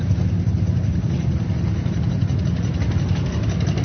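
Miniature ride-on steam locomotive pulling a passenger train as it approaches: rapid, even chuffing that grows stronger near the end, over a steady low rumble.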